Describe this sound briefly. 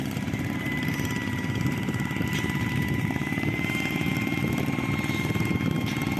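Two-wheel walking tractor's single-cylinder diesel engine running steadily under load as the tractor churns through flooded paddy mud.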